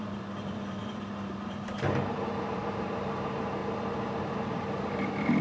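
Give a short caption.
Metal lathe running steadily.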